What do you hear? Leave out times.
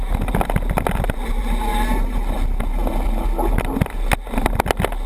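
Mountain bike ridden fast over dirt singletrack, heard from a camera mounted by the front wheel: a steady wind rumble on the microphone, tyre noise, and constant rattling and knocking of the bike over bumps.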